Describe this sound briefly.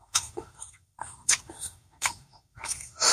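Close-miked chewing of a mouthful of balut and fresh herb leaves.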